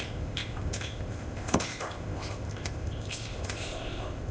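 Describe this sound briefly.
Close-miked wet mouth sounds of chewing squid.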